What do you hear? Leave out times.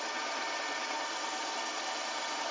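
Metal lathe running under power feed at 250 RPM, its tool taking a lubricated 10-thousandths cut on a mild steel bar: a steady, even whir and hiss of the machine and the cut.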